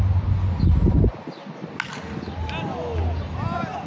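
A baseball bat cracks against a pitched ball once, about two seconds in, a single sharp impact. Voices call out after it, over a low rumbling that is loudest in the first second.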